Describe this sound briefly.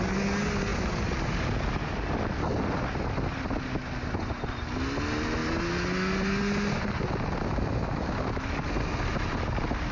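480cc Yamaha Phazer snowmobile engine in a go-kart running hard at road speed, its pitch rising and falling several times as the kart slows for a bend and accelerates again. Heavy wind rush over the microphone runs under the engine.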